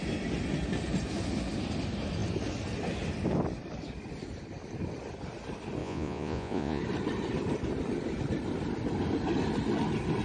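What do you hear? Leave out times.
Freight train passing close by.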